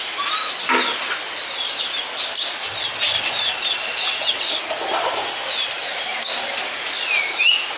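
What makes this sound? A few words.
bird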